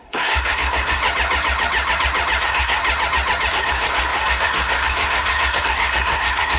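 Kawasaki ZX-9R's inline-four engine cranking on its electric starter with the choke on, turning over in a quick, even rhythm for about seven seconds without firing, then stopping abruptly. It spins over easily and gets fuel, and the owner guesses the spark plugs are at fault.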